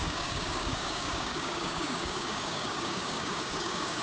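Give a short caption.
Small forest stream running over rocks: a steady rush of water.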